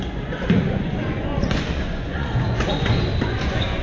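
Sharp hits of rackets on the shuttle or ball from several courts, echoing in a large gym over a steady murmur of players' voices.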